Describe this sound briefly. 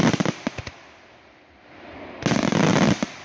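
Aerial fireworks display.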